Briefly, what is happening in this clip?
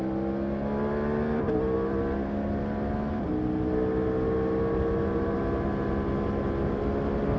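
Ducati Multistrada V4 Rally's V4 engine accelerating hard: its pitch climbs through the gears.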